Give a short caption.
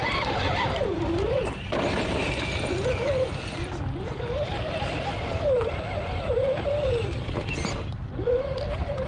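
Electric motors and gear trains of 1/10-scale RC rock crawlers whining, the pitch rising and falling as the throttle is worked on the climb. Scattered sharp clicks and knocks come from tyres and chassis on rock.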